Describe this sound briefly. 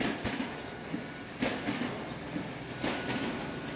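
Soudronic AFB 108 automatic can body welder running with a steady mechanical hum.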